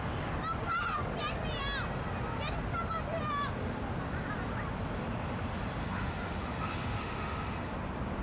Yonghe Dist., New Taipei City, Taiwan - In Riverside Park
In Riverside Park, Child, Pigeon, Traffic Sound
Rode NT4+Zoom H4n